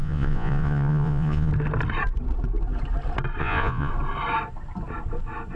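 Water splashing and slapping against the hull of a Hobie Cat Wave catamaran under sail, with wind on the microphone and scattered knocks on the hull. A steady low hum stops about one and a half seconds in.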